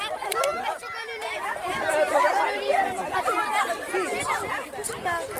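Several people chattering at once outdoors, adults' and children's voices overlapping with no single speaker standing out.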